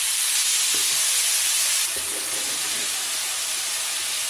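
Diced tomatoes and spice paste sizzling steadily in hot oil in a nonstick frying pan on medium heat, a wooden spoon stirring through them.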